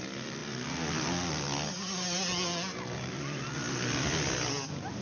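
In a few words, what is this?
dirt bike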